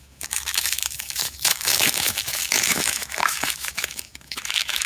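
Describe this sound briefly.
A small foil blind bag being crinkled and torn open by hand.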